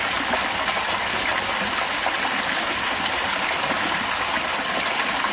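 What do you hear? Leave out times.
Ornamental fountain: water from the jets splashing into the basin and spilling over a stone weir, a steady rushing splash.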